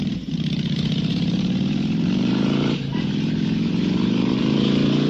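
Vehicle engine accelerating, its pitch rising steadily, dropping at a gear change about two and a half seconds in, then rising again.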